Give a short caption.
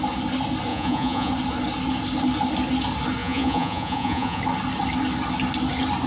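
Water swirling in a whirlpool down a drain, a steady rush of draining water that runs on without a break: the drain is flowing freely, its pipe unclogged.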